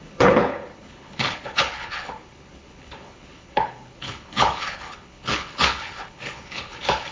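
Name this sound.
knife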